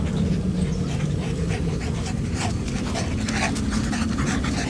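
Dog panting in a quick series of short breaths, over a steady low rumble.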